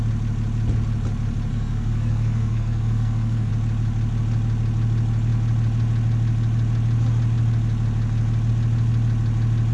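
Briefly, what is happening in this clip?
Plymouth Valiant's 225 slant-six engine running at low speed as the car backs out.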